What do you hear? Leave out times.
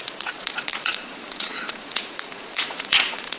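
Wood campfire crackling.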